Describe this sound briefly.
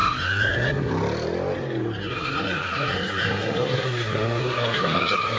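Car doing donuts: the engine revs up and down over and over while the rear tyres squeal continuously as they spin and slide on the pavement.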